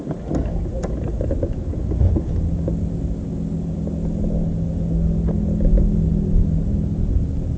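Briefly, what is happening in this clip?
Steady low rumble of wind on the camera microphone, with a low steady hum from the jon boat's bow-mounted electric trolling motor.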